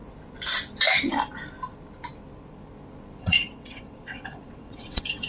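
A handful of clinks and knocks from a glass and an aluminium drink can being picked up and handled, the loudest pair about half a second in, then scattered light taps.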